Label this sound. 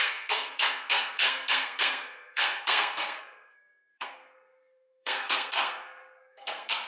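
hammer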